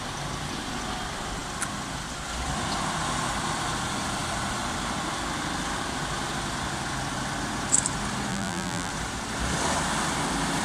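Heavy haulage truck's diesel engine running as it slowly approaches hauling an oversized load, steady and low, growing louder about two and a half seconds in and again about nine and a half seconds in.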